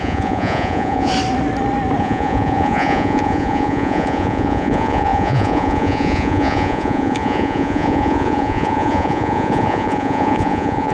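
Electric mountain bike's motor whining steadily under pedalling, over the noise of tyres rolling on a dirt trail. There are a few knocks and rattles from the bike, the loudest about five and a half seconds in.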